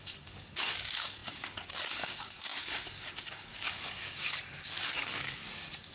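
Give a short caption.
Packaging being handled and pulled off a new mountain bike: plastic and bubble wrap crinkling and rustling.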